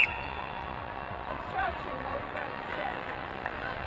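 An umpire's whistle gives one short blast right at the start, the whistle for a goal just scored. The arena crowd's steady din follows, with a few faint distant shouts.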